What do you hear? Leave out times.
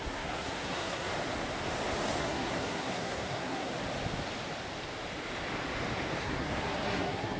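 Black Sea surf breaking steadily on a sandy shore, with wind buffeting the microphone.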